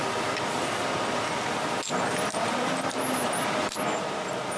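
A few sharp metal clicks and clinks as a scooter's front disc brake caliper is worked loose and lifted off to change the pads, over steady background noise.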